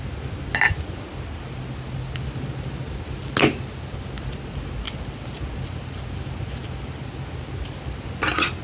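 Small plastic caps being pulled off lip balm tubes: a few sharp clicks, the loudest about three seconds in, over a faint low hum.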